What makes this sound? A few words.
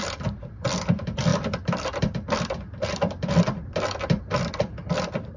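ratchet wrench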